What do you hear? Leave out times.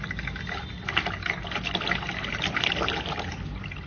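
Freshly squeezed orange juice being poured, trickling and splashing with many small crackles.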